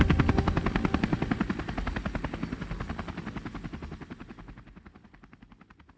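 Helicopter rotor beating in a fast, even rhythm, fading steadily away until it is gone near the end.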